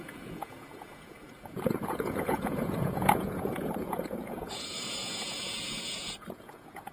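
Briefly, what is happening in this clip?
Underwater scuba breathing through a regulator.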